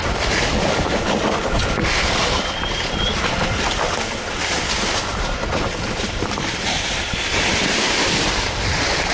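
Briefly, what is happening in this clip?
Mountain bike riding along a trail: tyres rolling over dry leaves and small rocks, the bike rattling and clicking over bumps, with wind rushing over the microphone.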